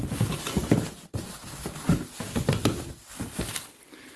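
Rummaging by hand in a cardboard box of old parts: plastic bags and crumpled newspaper rustling, with irregular knocks and clicks as the parts are moved.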